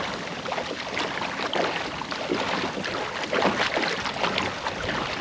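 Water splashing and rushing along the hull of a kayak under way, an irregular mix of splashes with no break.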